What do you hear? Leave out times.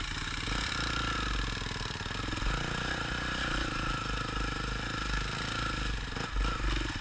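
Quad bike (ATV) engine running under load as it rides over rough, bumpy ground, its pitch rising and falling with the throttle.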